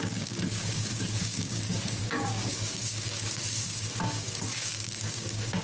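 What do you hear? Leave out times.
Chopped onion frying and sizzling in oil in a pan on a gas range, stirred and scraped with a wooden spatula.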